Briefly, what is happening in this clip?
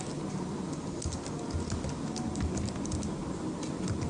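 Typing on a computer keyboard: irregular keystroke clicks in small clusters with short pauses between them.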